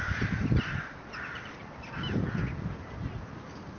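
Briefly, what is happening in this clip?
Crows cawing steadily as a flock.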